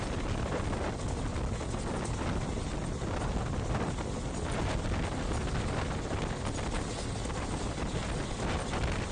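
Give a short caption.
Express passenger train running at full speed, heard from the coach window: loud, steady wind noise on the microphone over the running rumble of the train.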